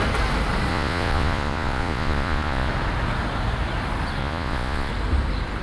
Av. General Marvá, Alicante, Spain - (19 BI) Walk through a busy promende
Binaural recording of a walk through General Marvá from Castel towards Marina.
Plenty of traffic, bikes engines, buses, some fountains on the way, etc.
Recorded with Soundman OKM + Zoom H2n
Comunitat Valenciana, España, 7 November, 17:30